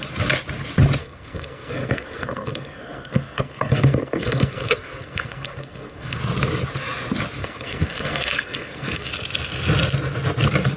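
Cardboard shipping box being opened by hand: scattered knocks and scrapes of the box and its taped flaps, then a longer stretch of rustling and crinkling in the second half as the flaps and kraft packing paper are handled.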